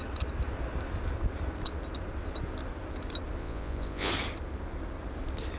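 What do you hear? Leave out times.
Loud, steady low rumble of wind buffeting the microphone.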